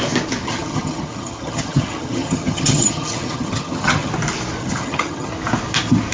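Leather straps on a wooden paint box being unbuckled by hand: faint, scattered small clicks and rubbing.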